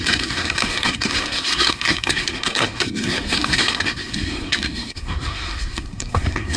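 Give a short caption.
Dry tinder handled by hand: a bundle of dry grass and birch bark crumpled and torn.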